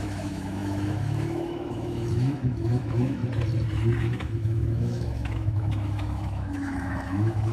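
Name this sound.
snowmobile engine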